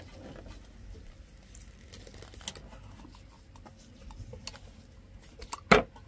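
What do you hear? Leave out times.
Scattered sharp clacks and knocks, about ten in all, some coming in quick pairs or threes, with a quiet room in between, like dishes or utensils being handled.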